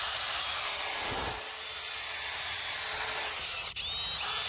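Cordless drill running at speed, its bit grinding through the rivet that holds an exhaust hanger bracket on. The drill stops briefly about four seconds in, then spins up again with a rising whine.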